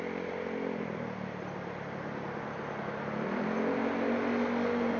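Motorcycle engine running while riding, with steady wind and road noise. Its note drops about a second in, then climbs again a little after three seconds as it speeds up.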